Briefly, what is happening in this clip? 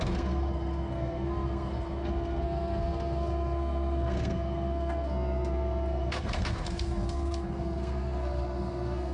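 Excavator engine running steadily under load while digging a ditch.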